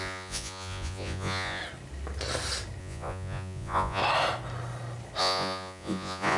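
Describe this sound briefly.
Small hard objects clinking and clattering as things are handled and moved about in a bathroom cabinet.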